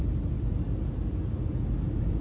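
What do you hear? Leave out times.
Steady cabin noise of an Airbus A320-family jet airliner on approach to land: the even rush and rumble of engines and airflow, heaviest in the low end, heard from a window seat.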